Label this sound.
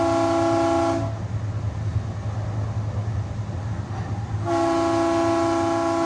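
train horn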